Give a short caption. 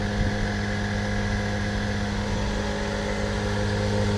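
Tri-lobe rotary blower of a pneumatic grain conveyor, driven by an electric motor on a variable-speed drive, running empty with no grain in the system.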